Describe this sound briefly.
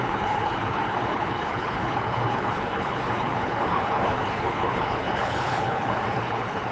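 Odakyu 1000 series electric train heard from inside the car while running between stations: a constant rumble of wheels on rail.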